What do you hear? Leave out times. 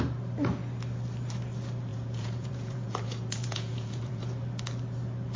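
Fluffy purple slime made from Elmer's glue, contact solution and shaving cream being kneaded and squeezed in the hands: small sticky clicks and crackles.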